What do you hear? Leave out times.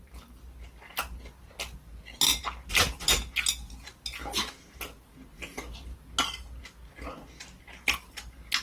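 A person eating close to the microphone: chewing, with scattered clicks of metal chopsticks and a spoon against ceramic bowls.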